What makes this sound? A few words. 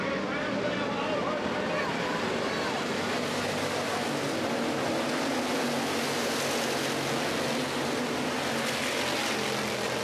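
race car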